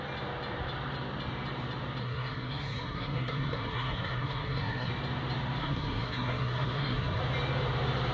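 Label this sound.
diesel locomotive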